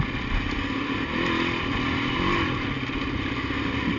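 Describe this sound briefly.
Dirt bike engine running under changing throttle, its pitch stepping up and down again and again.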